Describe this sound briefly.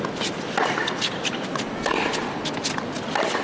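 Tennis ball struck back and forth in a baseline rally on a hard court.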